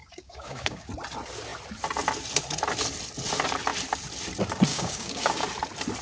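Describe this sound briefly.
Wet fishing net being hauled by hand over a boat's side, water pattering and splashing off the mesh with many small clicks and knocks.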